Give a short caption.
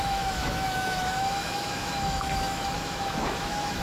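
Outdoor marina ambience.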